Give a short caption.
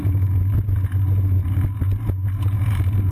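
Steady low droning rumble from a seat-post-mounted action camera on a moving bicycle: road vibration and strong wind on the microphone.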